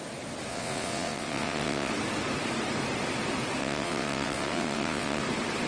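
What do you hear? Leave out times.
Waterfall rushing into a rocky pool.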